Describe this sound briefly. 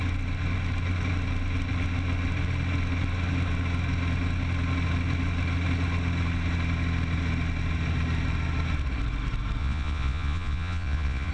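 Sport bike's inline-four engine under way, heard from a camera mounted on the bike.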